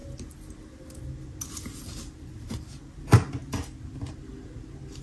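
Small metal jewelry being handled: a brief rustle about one and a half seconds in, then one sharp click a little past halfway, followed by a couple of fainter clicks.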